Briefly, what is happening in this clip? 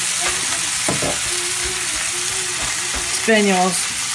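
Hot oil sizzling steadily in frying pans as tortillas are softened in it and vegetables sauté. Sharp clicks of metal tongs against the pan come now and then.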